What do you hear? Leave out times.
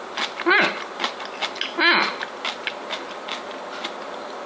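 Crunchy chewing of a mouthful of one-day-old napa cabbage kimchi, with small crisp clicks throughout, as the cabbage is still crunchy.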